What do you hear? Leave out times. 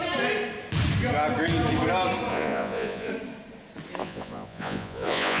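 A basketball bouncing on a hardwood gym floor a few times, sharp thuds among spectators' chatter.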